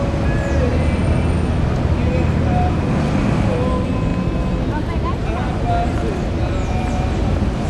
Sao Paulo, Praca da Sé